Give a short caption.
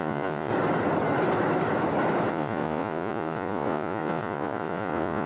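A level-crossing warning bell rings in a quick repeating ding.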